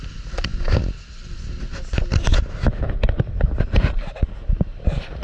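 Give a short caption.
Severe thunderstorm.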